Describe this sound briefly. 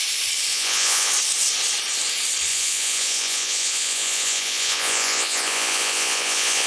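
Gas brazing torch flame hissing steadily as it heats a cast iron casting during brazing, with a few soft low bumps.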